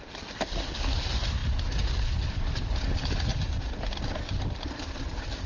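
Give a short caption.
Mountain bike riding over a forest trail.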